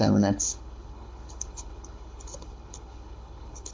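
Blue felt-tip marker writing on paper: a run of short, faint scratchy strokes as figures are drawn, starting about one and a half seconds in.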